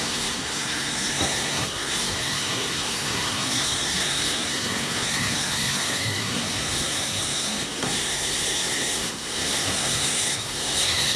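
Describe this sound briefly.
Märklin 1022 electric motor whirring steadily through its reduction gearing as the metal construction-set locomotive runs along two-rail G gauge track, with a low hum under a higher whine.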